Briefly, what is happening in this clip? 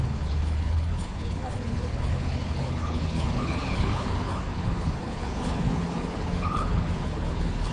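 Wind noise buffeting the microphone of a camera riding on a bicycle over stone paving, swelling and easing as the bike moves, with road traffic along the street beside it.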